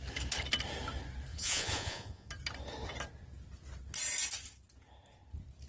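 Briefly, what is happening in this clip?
Steel MB750 foothold trap and its chain clinking and rattling in a handful of short bursts as the trap is handled and set.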